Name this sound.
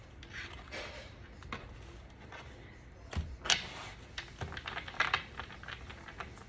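playing cards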